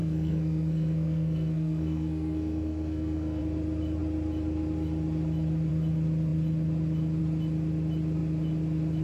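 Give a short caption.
Alexander Dennis Enviro 200 single-decker bus heard from inside the saloon.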